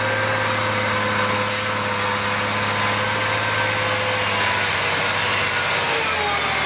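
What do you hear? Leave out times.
Western Star 4900 water truck's diesel engine running steadily while its spray heads hiss water onto the road.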